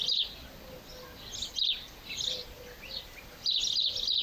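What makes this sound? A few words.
bird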